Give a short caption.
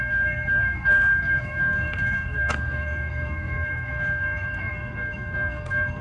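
Covered hopper cars of a freight train rolling past at speed: a steady low rumble with scattered sharp clicks from the wheels on the rails. Over it, a steady high ringing tone with several pitches holds throughout.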